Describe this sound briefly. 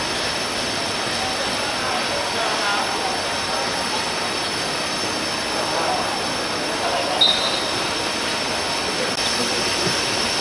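Referee's pea whistle.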